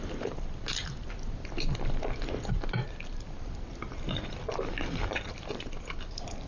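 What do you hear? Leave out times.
Close-miked ASMR eating sounds: a person chewing soft, saucy pasta such as lasagna and creamy spaghetti. The chewing comes with many small wet clicks and smacks, scattered irregularly.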